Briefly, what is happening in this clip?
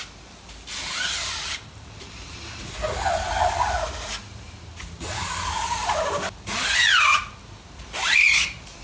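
A screen-printing squeegee dragged in repeated strokes across an ink-flooded screen mesh, pushing fabric ink through onto the cloth beneath. Each stroke is a scraping rub with squeaks that slide up and down in pitch.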